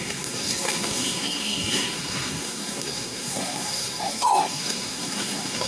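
Mostly near silence, broken by a short high call from a baby macaque about four seconds in, rising then falling in pitch, with a fainter short call just before it.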